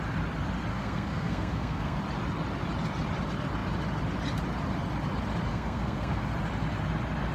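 Carrier rooftop package air-conditioning unit running under full refrigerant charge: a steady rush of air from the condenser fan over a low, even compressor hum.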